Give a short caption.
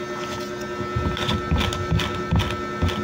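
Eraser wiping marker off a whiteboard.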